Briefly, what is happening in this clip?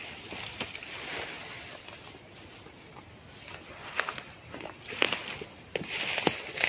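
Handling and rustling noises.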